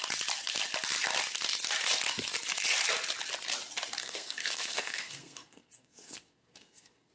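Foil Pokémon booster pack wrapper crinkling and being torn open by hand, a dense crackling rustle with its loudest rip a little past two and a half seconds in. The noise stops about five and a half seconds in, leaving only a few faint ticks.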